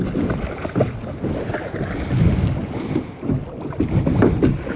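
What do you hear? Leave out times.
Choppy water slapping against a small boat's hull with wind on the microphone, broken by irregular knocks and clicks of tackle and handling as a fish is brought alongside.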